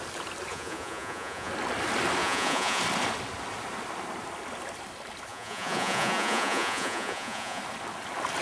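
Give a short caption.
Small waves washing up on a sandy beach.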